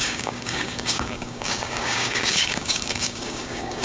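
Foil wrapper of a Pokémon Platinum Arceus booster pack crinkling and being torn open by hand, in several short rustling bursts with a few small clicks.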